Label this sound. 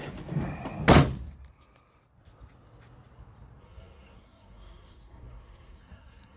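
thump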